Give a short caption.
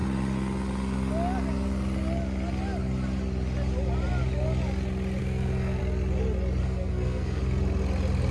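New Holland tractor's diesel engine running at a steady speed while dragging a leveller over the dirt arena.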